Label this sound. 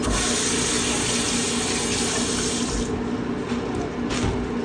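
water tap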